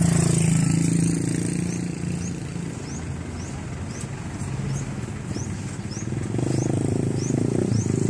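Vehicle engine running as it drives along the road, a steady low drone that grows louder near the end. A faint high chirp repeats about twice a second through the second half.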